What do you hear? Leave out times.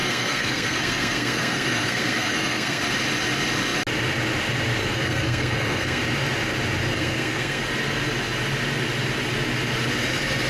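Steady jet noise inside a T-38 Talon's cockpit in flight: the rush of air around the canopy with a steady whine from its twin J85 turbojets.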